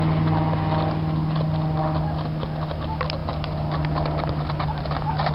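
Hoofbeats of a palomino Quarter Horse walking on a dirt arena, growing louder and more distinct in the second half as the horse comes close. A steady low hum runs underneath.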